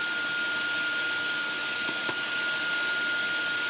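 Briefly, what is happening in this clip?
Hammer striking a chisel held on a steel lawnmower blade over an anvil.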